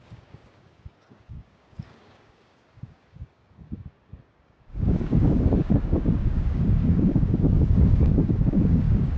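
Wind buffeting the microphone at the edge of the sea. It comes in light low gusts at first, then about four and a half seconds in turns suddenly loud and steady.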